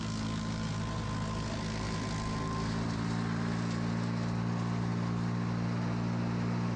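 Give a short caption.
Vermeer wood chipper's gas engine running steadily while thin branches and twigs are fed into the hopper.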